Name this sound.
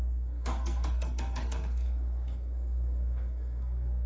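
whisk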